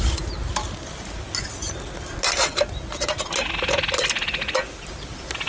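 Small metal kettle clinking as it is handled, its lid and wire handle knocking against the pot: a few sharp clinks from about two and a half to four and a half seconds in, one with a short metallic ring.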